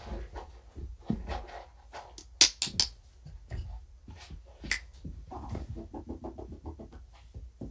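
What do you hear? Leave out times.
Kittens scuffling and moving about on a fabric-covered floor.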